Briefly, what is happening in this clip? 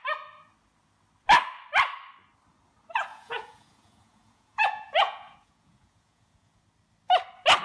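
Two-month-old Siberian Husky puppy barking.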